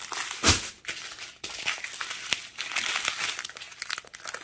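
Small plastic zip-top bags of diamond painting drills crinkling as they are handled, in irregular crackles, with one louder rustle a little under a second in.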